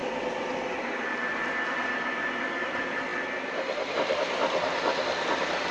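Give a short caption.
O gauge model train running on three-rail track, its wheels rolling and clicking over the rail joints and switches.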